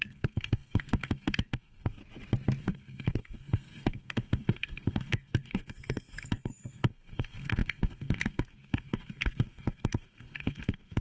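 Mountain bike jolting over a rough dirt trail: a rapid, irregular clatter of knocks and rattles from the bike, over a low rumble.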